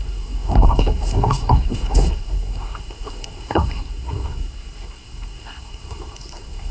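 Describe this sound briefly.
Water slapping and lapping against the plastic hull of a 2014 Hobie Revo 13 kayak in choppy sea over a steady low rumble, with scattered knocks.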